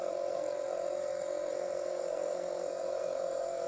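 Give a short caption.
Air compressor and gravity-feed spray gun running steadily: a loud, even hum with an airy hiss as the gun sprays wood finish.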